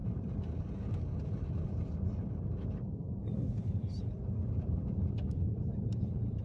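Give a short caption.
Road noise inside a vehicle's cabin while driving on a rough dirt two-track: a steady low rumble of engine and tyres, with scattered small knocks and rattles.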